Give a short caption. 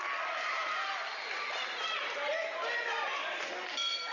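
Fight crowd shouting and cheering, many voices overlapping.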